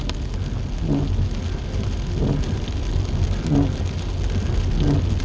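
Windshield wipers sweeping across a rain-wet windshield, a stroke about every second and a quarter, heard inside the car's cabin over a steady rumble of road and engine and the hiss of rain.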